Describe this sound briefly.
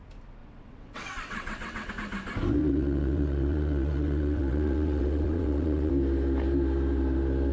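Kawasaki ZX-10R's inline-four engine through an Austin Racing exhaust, running steadily under way.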